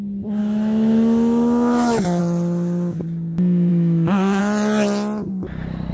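Yamaha XSR900 motorcycle with a full titanium Spark Grid-O exhaust, its inline three-cylinder engine revving high as the bike accelerates by. The pitch climbs, drops sharply about two seconds in, and jumps back up twice before falling away. Near the end it turns to a rougher, lower running sound.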